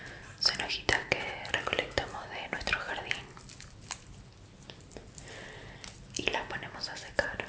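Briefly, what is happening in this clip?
Soft whispering, with scattered light clicks and rustles of small objects being handled in a woven rope basket.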